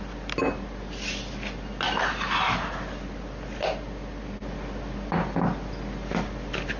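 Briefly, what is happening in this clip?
Plastic dough scraper clicking and scraping against a glass mixing bowl as risen bread dough is worked loose from it.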